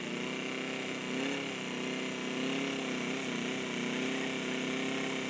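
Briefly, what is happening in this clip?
Farm tractor engine running.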